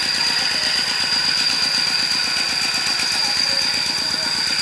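Two-wheel walking tractor engine running steadily at a distance with an even, rapid chug. A steady high, thin tone sits above it.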